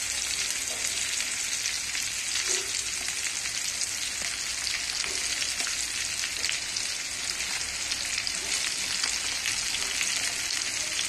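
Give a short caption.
Small cornflour-coated whole fish frying in hot oil in a frying pan: a steady, dense sizzle with many fine crackles.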